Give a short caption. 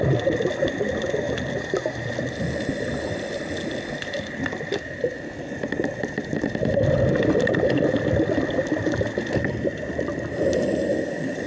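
Underwater sound of a scuba diver breathing.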